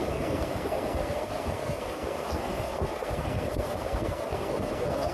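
Mountain stream rushing over rocks in a steady wash of water noise, with wind buffeting the microphone; one short knock a little past three and a half seconds in.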